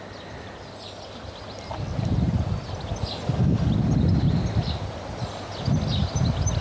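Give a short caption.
Wind buffeting the microphone outdoors.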